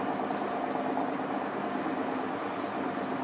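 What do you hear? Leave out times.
Steady drone of a ship's engines, several low steady tones over a rushing wash of water and wind noise.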